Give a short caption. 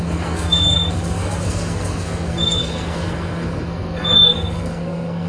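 Otis Gen2 machine-room-less traction elevator car in motion.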